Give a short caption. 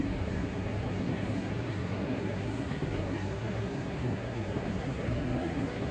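Steady, even rumbling ambience of a supermarket aisle lined with open refrigerated display cases, their cooling fans and the store ventilation running.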